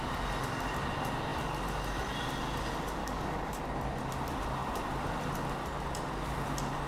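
Traffic noise echoing inside a long road tunnel, heard from a motorcycle riding through it: a loud, steady roar of engines and tyres with a low engine hum beneath. The tunnel's echo makes the passing traffic sound faster and more frightening than it is.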